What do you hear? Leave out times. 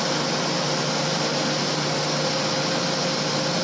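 Cleaver-Brooks FLEX boiler burner's combustion-air blower running steadily during the pre-purge at high fire, with no flame lit yet.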